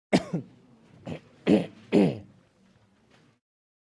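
A person coughing and clearing their throat: about five short, harsh bursts within two seconds, each dropping in pitch.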